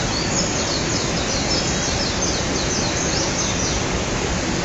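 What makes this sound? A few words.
bird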